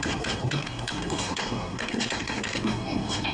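Typing on a computer keyboard: a string of quick, irregular key clicks.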